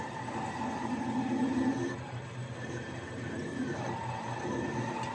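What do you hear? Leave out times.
Workshop machine running steadily, a constant whine over a rumbling noise.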